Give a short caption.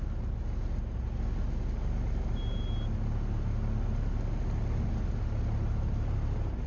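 Tecnam P2002JF's Rotax 912 engine and propeller running steadily at takeoff power, heard inside the cockpit through the takeoff roll and lift-off.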